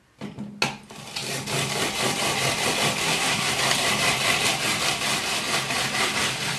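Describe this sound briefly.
Hand-cranked Tupperware Profi Chef rotary drum grater with its coarse grating drum, shredding radishes: a steady rasping grind while the crank turns.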